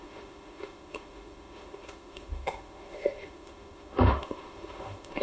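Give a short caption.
Close-up chewing of a soft chocolate chip cookie, with small wet mouth clicks throughout. A couple of short louder knocks break in.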